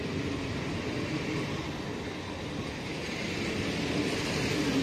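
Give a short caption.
GYSEV passenger train, hauled by a Siemens Vectron electric locomotive, departing past with its coaches' wheels running on the rails.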